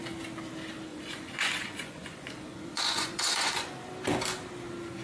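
Small plastic zip bag crinkling in short bursts as M3 bolts and nuts are taken out of it, then a sharp tick of a small metal part set down on the table about three and a half seconds in. A faint steady hum runs underneath.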